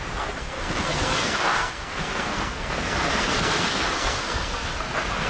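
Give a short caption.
Skis scraping over firm, cut-up snow through a series of turns.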